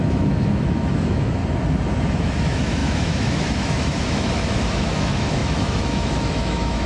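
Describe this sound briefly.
Pullman coaches rolling slowly past on the rails, with wheel noise throughout.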